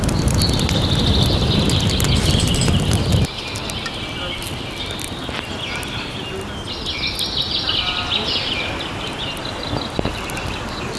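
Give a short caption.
Songbirds chirping in the background.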